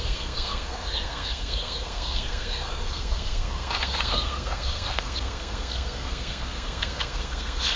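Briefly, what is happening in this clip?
Small birds chirping over and over.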